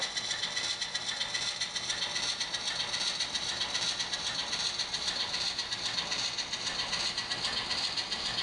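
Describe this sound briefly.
The factory sound decoder of an N-scale Atlas ALCO S-2 model locomotive playing its diesel engine sound through the model's tiny speaker: a thin, tinny, steady engine chug with almost no bass as the locomotive pulls its train.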